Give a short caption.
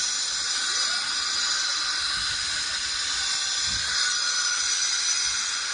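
A low engine rumble.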